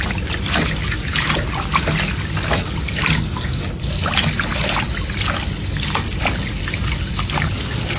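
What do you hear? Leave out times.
Tap water running steadily into a basin of leafy greens while hands rub and swish the leaves in the water.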